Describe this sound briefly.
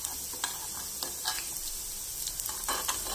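Corn pakoda batter shallow-frying in a little oil in the cups of a paniyaram pan: a steady sizzle with scattered crackles and pops.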